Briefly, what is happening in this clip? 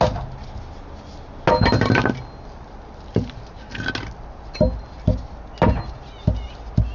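Firewood being handled.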